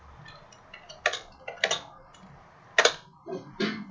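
A few faint, sharp clicks of computer keys being typed, spaced irregularly.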